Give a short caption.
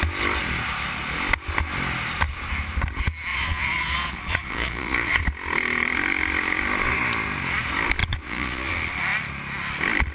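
Dirt bike engine revving up and down as it accelerates and shifts around a motocross track, heard from a helmet camera on the rider.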